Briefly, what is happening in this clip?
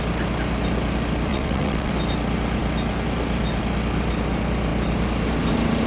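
Volvo B7RLE bus's rear-mounted six-cylinder diesel running steadily, heard from inside the passenger saloon as a low drone with a faint regular ticking.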